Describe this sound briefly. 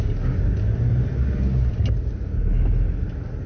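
A car driving along a narrow road: a steady low engine and road rumble that rises and falls a little.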